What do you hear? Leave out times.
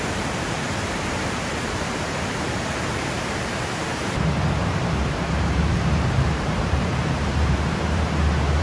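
Steady rushing of a fast mountain river running over rapids. The sound steps up in level a few times.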